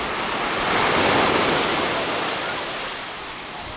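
Small sea waves breaking and washing up a sandy beach, the surf swelling louder about a second in and then easing off.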